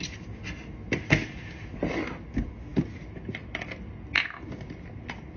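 Quick, irregular clicks and knocks of rough sandwich-making: bread slices handled and set down on a plastic plate, and the flip cap of a ranch squeeze bottle snapped open about four seconds in.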